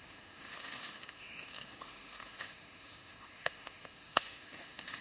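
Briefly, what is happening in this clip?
Small wood and charcoal campfire burning.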